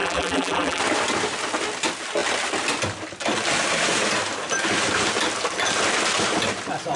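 Steel tool working the rock face of a gold-mine tunnel, a continuous gritty clatter of chipping and scraping rock with scattered sharp knocks.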